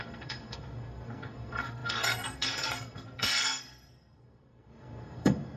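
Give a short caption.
Wrench and metal hand tools clinking and knocking on a car's rear wheel hub bolts.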